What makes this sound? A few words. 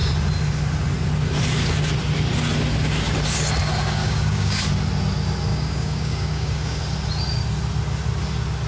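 bird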